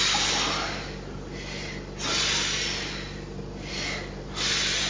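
Forceful breaths out, about four of them roughly two seconds apart, paced with dumbbell reps during a workout set.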